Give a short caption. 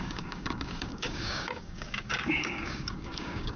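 Hard plastic diverter-valve parts being handled and fitted together by hand: scattered clicks and scrapes.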